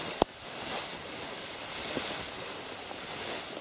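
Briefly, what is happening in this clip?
A bicycle ridden over a bumpy, overgrown dirt trail: the bike rattles and clicks over the rough ground while grass and leaves swish against it.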